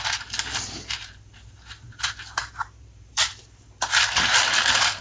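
Small plastic butterfly buttons clicking and rattling against each other as fingers rummage through a compartment of a plastic storage box. There are a few separate clicks midway and a longer stretch of rattling near the end.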